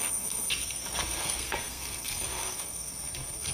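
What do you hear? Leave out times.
Steady high-pitched hiss of compressed air leaking from a Campbell Hausfeld air compressor's pressure regulator, which is letting air out. Scattered light clicks and taps from hands working the regulator and gauge fittings.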